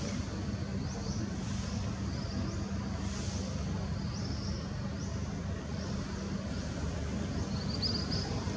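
Steady outdoor background noise with a low hum, overlaid by short high chirps repeating every half second to a second, with a louder run of chirps near the end.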